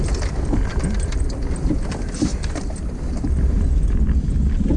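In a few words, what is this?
jeep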